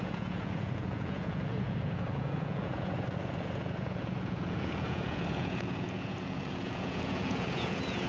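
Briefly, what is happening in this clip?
Formation of military helicopters passing low overhead, their rotors making a continuous low rapid beat with engine noise.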